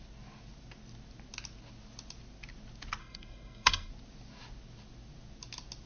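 Computer keyboard being typed on: scattered key presses, with one sharper, louder key strike about three and a half seconds in.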